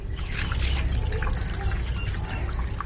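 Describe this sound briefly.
Wet squelching and dripping as raw goat organs (liver, lungs, heart, kidneys) are pressed and lifted by hand on a wet banana leaf, in irregular stretches.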